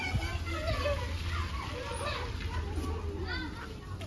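Children shouting and chattering at play, several high voices overlapping, with a steady low hum underneath.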